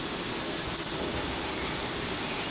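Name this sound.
pencil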